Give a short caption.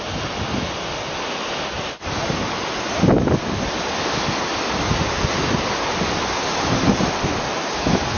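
Wind buffeting the microphone in irregular low gusts over a steady rushing background.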